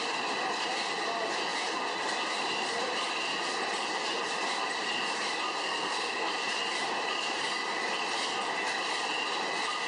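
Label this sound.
gas engine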